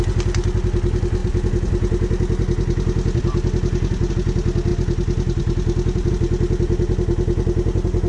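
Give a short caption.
A vehicle engine idling steadily during a winch recovery of a stuck pickup.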